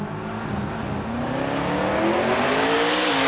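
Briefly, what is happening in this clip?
Twin-turbo LSX V8 in a drag-racing Holden Caprice: the engine revs up and down repeatedly with tyre squeal during a burnout, runs lower while the car stages.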